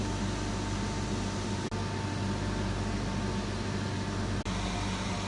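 Steady drone of drilling rig machinery: a low hum with a few steady tones over a constant hiss, cutting out for an instant twice.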